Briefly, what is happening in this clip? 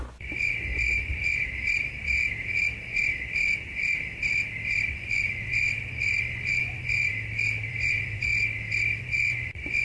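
Cricket chirping steadily.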